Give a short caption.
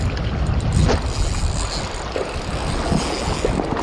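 Wind buffeting the microphone over sea water lapping against rocks.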